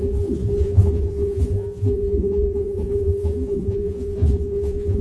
berlin, paul-lincke-ufer: hardwax - the city, the country & me: hardwax record store
the city, the country & me: march 10, 2011
Berlin, Germany, 10 March 2011